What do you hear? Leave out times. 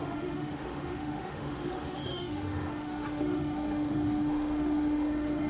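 Steady machine hum from a CNC router, with one constant mid-low tone held over an even mechanical noise.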